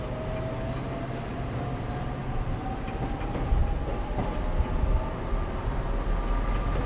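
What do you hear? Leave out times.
Electric train pulling away, the whine from its motors and gears rising slowly in pitch as it gathers speed.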